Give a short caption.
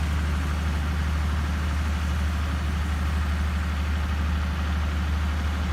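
Diesel passenger train standing at a station with its engines idling, a steady low hum.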